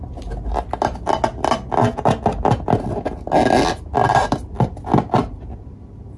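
A filled rubber balloon handled and squeezed in the hands: a quick run of sharp rubbery clicks and squeaks, with two longer rubs in the middle. The sounds stop about a second before the end.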